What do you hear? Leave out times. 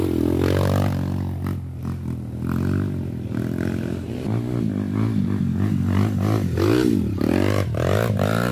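Trail motorcycle engines revving as the bikes ride past one after another on a muddy track, several of them passing close by in turn.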